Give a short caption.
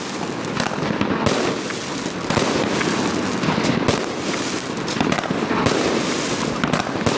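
CE Toxicado 84-shot 1.3G firework barrage cake firing.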